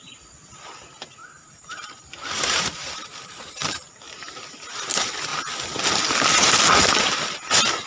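Dry grass and reed stalks rustling and crunching underfoot as someone pushes through a swampy thicket, in uneven swells with a few sharp snaps, loudest about seven seconds in.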